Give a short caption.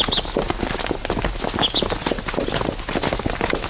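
Many footsteps of a walking column mixed with the clip-clop of a horse's hooves, a steady patter of short knocks, with faint voices behind.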